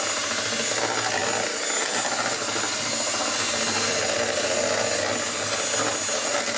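Electric hand mixer running steadily, its beaters whirring through cake batter in a bowl; the motor cuts off abruptly just before the end.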